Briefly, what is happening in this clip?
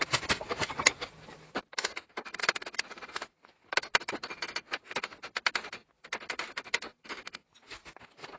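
Repeated sharp metallic knocks and taps with some scraping, from a hammer striking a car's front hub and lower ball joint to separate them.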